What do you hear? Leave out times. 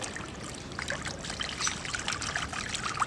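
Cleaned fish being rinsed by hand in a plastic basin of water.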